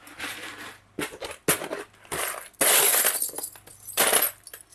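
Metal coin charms clinking and rattling as a hand rummages through them in a plastic storage tub, with the plastic tub and lid knocking and scraping. A run of short, irregular clattering bursts, loudest about three seconds in and again just after four seconds.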